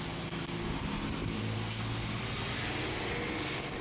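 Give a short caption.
An engine running steadily, its low drone shifting slightly in pitch, with faint scattered clicks.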